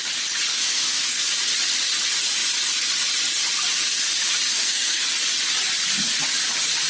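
Steady hiss of water running into a bathtub.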